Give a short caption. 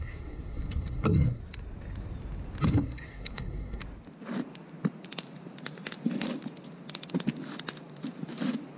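An axe chopping into a dry fallen log.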